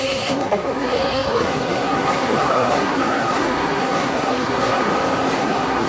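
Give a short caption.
Doosan Daewoo Puma 2000SY CNC lathe running, a steady mechanical hum.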